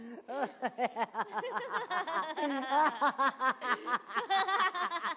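People laughing hard: a fast run of short, high-pitched 'ha' sounds that grows louder about one and a half seconds in.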